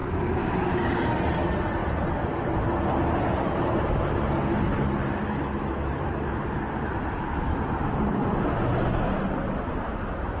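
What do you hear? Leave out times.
Steady road traffic: cars driving past on a multi-lane avenue.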